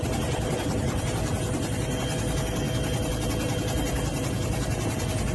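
Helicopter engine and rotor noise heard from inside the cabin: a loud, steady drone with a few constant tones running through it.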